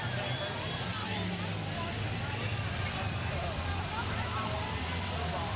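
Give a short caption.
School bus engines running hard as the buses drive and crash in a demolition derby, under a constant din of crowd voices.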